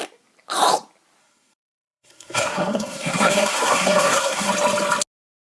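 Two short bursts of sound in the first second, then a toilet flushing: water rushing down the bowl with a steady humming tone for under three seconds, cut off abruptly.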